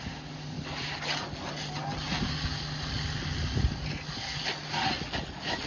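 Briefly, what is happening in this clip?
Hiss of a fire hose spraying water onto a burning car, with steam hissing off the hot bodywork, over the steady running of a fire engine's engine and pump.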